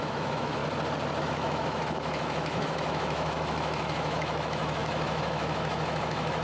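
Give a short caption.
UL Power UL520iS six-cylinder aircraft engine running on its first start, turning a pusher propeller.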